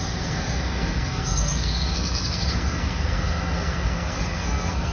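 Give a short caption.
Radio-controlled model fishing boat's motor running with a steady multi-tone hum.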